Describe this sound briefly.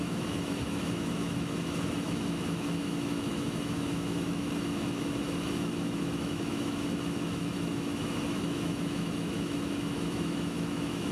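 Boeing 767-300's turbofan engines heard inside the cabin during the climb after takeoff: a loud, steady drone with a few constant low hums over the rushing noise.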